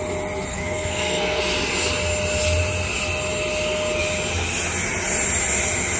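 Vacuum cleaner running steadily, its hose nozzle sucking dust off the mesh dust filter on top of a PC tower case; the noise grows a little louder about a second in.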